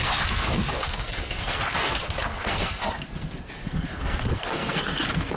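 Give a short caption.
A man breathing hard and grunting with effort as he wades through deep mud and clambers back into a kayak, with scattered knocks and scrapes against the hull.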